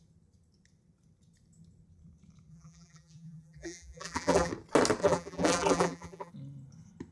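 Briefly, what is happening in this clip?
A hard plastic sippy cup knocking on a plastic high-chair tray.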